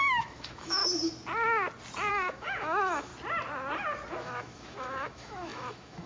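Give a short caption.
Day-old puppies squealing and whimpering in a rapid series of short, high cries that rise and fall.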